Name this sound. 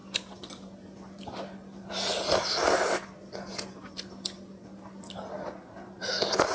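noodle slurping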